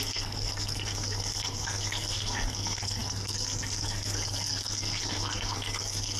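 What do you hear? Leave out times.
Thick paneer tikka masala gravy bubbling in an open pan, with scattered small pops and the scrape of a spatula stirring through it. A low steady hum runs underneath.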